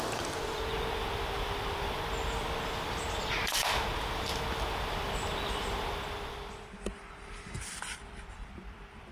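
A .22 Brocock Pathfinder air rifle firing once, a sharp crack about three and a half seconds in, followed a few seconds later by several fainter clicks.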